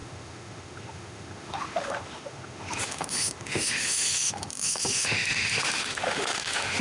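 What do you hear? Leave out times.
Water sloshing and splashing in short bursts, the sound of a person wading up a shallow rocky river.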